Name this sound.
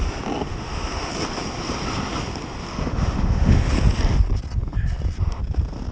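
skis on snow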